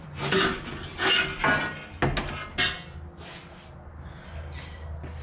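Metal clanking and clinking as a steel exhaust manifold is worked free and lifted out of an engine bay, knocking against engine parts. There are five sharp knocks in the first three seconds, then quieter handling.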